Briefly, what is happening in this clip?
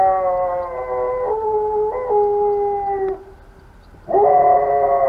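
A dog howling: two long howls.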